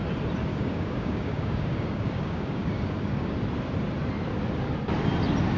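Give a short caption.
Steady rushing of a large waterfall, an even wash of falling water.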